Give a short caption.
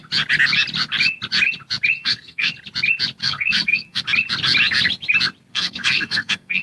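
Bird-lure recording of agitated sooty-headed bulbuls chattering, mixed with other bulbul calls. It is a dense run of fast, repeated chirps.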